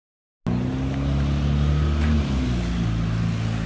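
A motor vehicle's engine running nearby with a steady low hum that drops slightly in pitch about halfway through, over wind noise on the microphone. The sound starts abruptly just under a second in.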